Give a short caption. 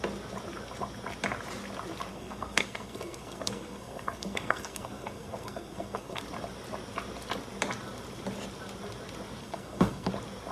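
Pot of bamboo-shoot soup boiling with a steady bubbling and small pops, stirred with a wooden spatula.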